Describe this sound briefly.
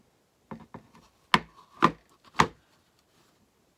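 Light wooden knocks as the wooden breadboard decoration and its utensils are handled and bumped against a wooden worktable: a few soft taps.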